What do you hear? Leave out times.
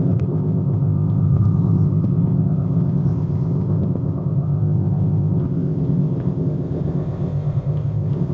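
Turbocharged 5.0 L Coyote V8 of a 2016 Mustang GT running loud and steady without revving, with no exhaust system fitted. It sets in abruptly and holds an even note throughout.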